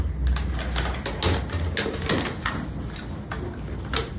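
About a dozen light clicks and taps at irregular intervals, most of them in the first three seconds and one more near the end.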